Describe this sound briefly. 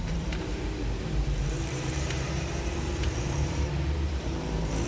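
Rock crawler's engine revving under load as it climbs a rock ledge, rising and falling in pitch, with a few sharp knocks.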